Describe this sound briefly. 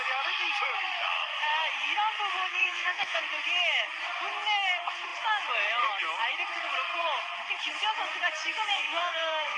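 Arena crowd at a volleyball match heard through a TV sports broadcast: many voices at once, steady throughout.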